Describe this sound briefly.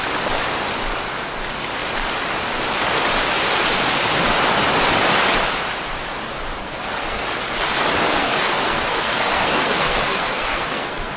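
Sea waves washing onto a sandy beach.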